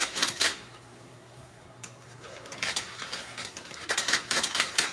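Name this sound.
fork and pan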